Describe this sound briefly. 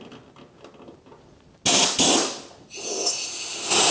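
Hissing spray of pressurized gas from a nozzle.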